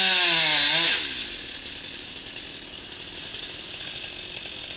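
Chainsaw held at full throttle through a cut, running at a high, steady pitch. About a second in it comes off the throttle and the sound falls away, leaving only faint background noise.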